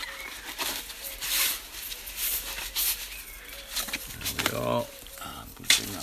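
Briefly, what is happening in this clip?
Stiff plastic mesh damp-course sheet crinkling and rustling as it is handled and wrapped around a leek, with irregular small clicks and crackles.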